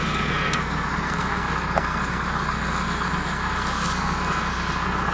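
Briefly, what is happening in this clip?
Massey Ferguson 385 tractor's diesel engine idling steadily.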